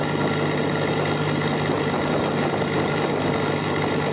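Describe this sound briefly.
Fishing boat's engine running steadily under way: a loud, even drone with a strong low hum.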